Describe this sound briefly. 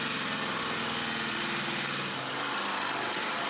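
Cordless drill driving a 75 mm hole saw through the sheet-steel front wing of a Suzuki Jimny to cut the snorkel hole.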